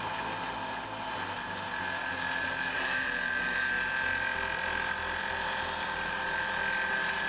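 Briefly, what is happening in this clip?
Machine tool running while cutting brass: a steady motor and spindle whine over a bed of cutting noise.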